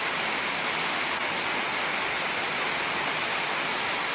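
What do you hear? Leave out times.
Steady rain, an even unbroken hiss.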